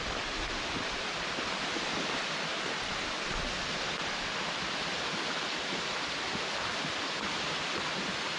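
Steady rushing of a mountain waterfall, with a few soft footsteps crunching on a gravel trail.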